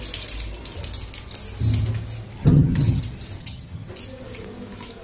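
Grated coconut and sugar being mixed by hand in a steel plate: soft rustling with small clicks and scrapes of fingers against the metal. Two brief dull low sounds come about two and three seconds in.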